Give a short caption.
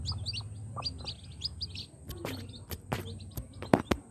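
Young chicks peeping constantly in short, high cheeps.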